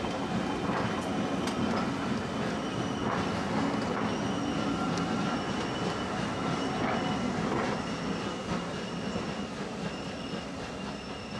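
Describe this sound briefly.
Vintage railway carriages rolling slowly past, their wheels clicking over rail joints in pairs with a low rumble and a thin high wheel squeal underneath. The sound fades as the train draws away.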